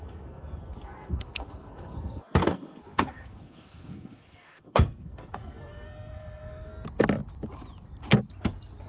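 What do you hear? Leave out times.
Doors and electric fittings of an Audi limousine: a string of sharp clicks and thuds from handles, latches and doors shutting.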